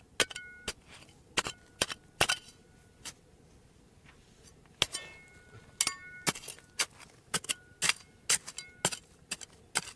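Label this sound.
clinking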